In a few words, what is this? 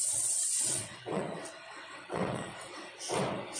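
chakli press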